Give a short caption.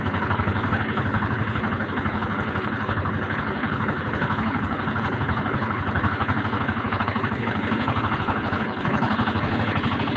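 Outrigger boat's engine running steadily under way, with water rushing along the hull and outriggers.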